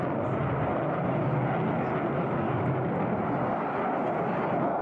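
Lockheed Martin F-22 Raptor's twin Pratt & Whitney F119 afterburning turbofans, a loud, steady jet noise as the fighter pulls a tight turn overhead.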